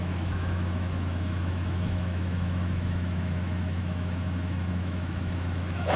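Golf driver striking a ball off the tee near the end: one sharp crack, the loudest sound, over a steady low hum that drops away just after the strike.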